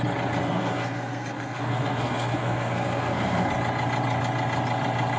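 Cornelius ice machine's water pump running with a loud, steady low hum, a little louder about one and a half seconds in. The pump is struggling and on its way out.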